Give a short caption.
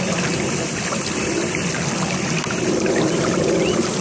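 Outdoor background noise.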